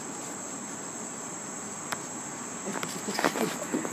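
Steady high-pitched insect chorus, with a cluster of knocks and thuds in the last second and a half, the loudest just before the end.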